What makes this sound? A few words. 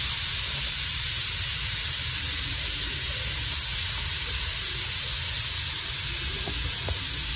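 hiss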